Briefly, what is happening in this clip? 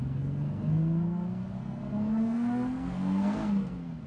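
Nissan 350Z's 3.5-litre V6 through a single-exit catback exhaust, heard from inside the cabin while the car accelerates.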